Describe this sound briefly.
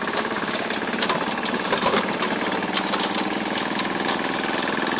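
Ferrari 72S tracked two-wheel tractor's Lombardini 510 single-cylinder diesel running steadily under load with a rapid knock, driving the rotary tiller through the soil.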